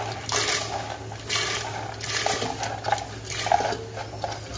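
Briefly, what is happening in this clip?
Soaked chana dal poured from a steel bowl into hot water in a stainless-steel pressure cooker, with a spoon scraping and knocking against the bowl to push out the last lentils.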